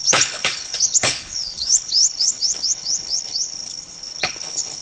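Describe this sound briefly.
A blade chopping into bamboo at the base of a stalk.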